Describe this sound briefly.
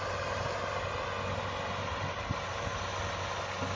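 Kubota DC-60 combine harvester's diesel engine running steadily as the machine travels on its tracks, getting gradually louder as it comes closer.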